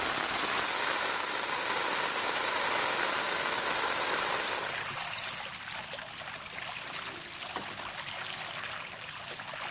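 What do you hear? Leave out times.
Heavy rain falling, a loud steady hiss.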